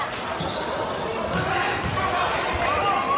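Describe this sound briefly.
Live basketball game in a large gym.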